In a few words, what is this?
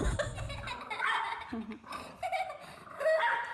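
dog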